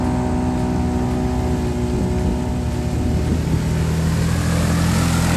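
ATV engine running steadily as the four-wheeler drives through a shallow creek toward the listener, its tyres throwing up water; the splashing grows louder near the end as it comes close.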